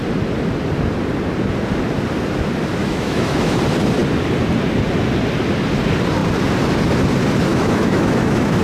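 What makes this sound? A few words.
ocean surf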